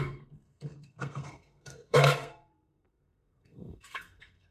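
Metal clinks and clatters of a pressure cooker being opened once it has finished cooking: the whistle weight is lifted off the vent and the lid is worked free and taken out, with a louder clatter about two seconds in.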